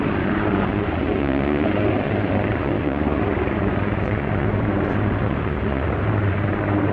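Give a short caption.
UH-1Y Venom utility helicopter running low over the ground, its four-bladed rotor and twin turboshaft engines giving a steady drone. The noise holds a constant low hum and stays at an even level throughout.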